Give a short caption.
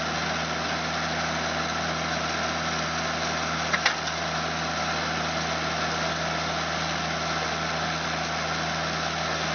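TimberKing 2000 portable band sawmill's engine running steadily.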